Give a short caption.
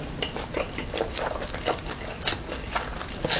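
Close-miked eating: a person slurping spicy cold buckwheat noodles (bibim naengmyeon) and chewing them together with grilled bulgogi, a run of wet chews and smacks with a few longer slurps.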